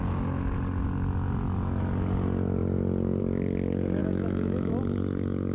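A motor vehicle's engine running with a steady drone close by in traffic, getting a little louder about halfway through, over wind and road noise on the microphone.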